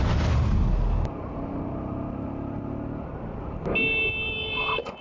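A loud fiery whoosh transition effect for about the first second. Then a motorcycle engine and city traffic run steadily, and near the end a vehicle horn sounds twice, each blast about a second long.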